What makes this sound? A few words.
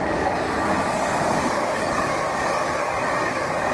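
train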